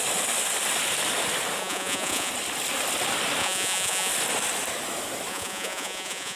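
Sea surf breaking and washing up a sandy beach, swelling twice, loudest about halfway through, then slowly fading.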